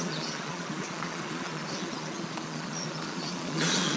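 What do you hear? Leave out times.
A narrowboat's diesel engine running steadily with a low hum, with small birds chirping over it.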